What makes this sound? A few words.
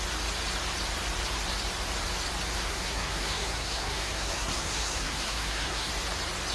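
ambient noise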